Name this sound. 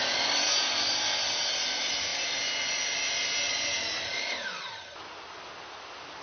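miter saw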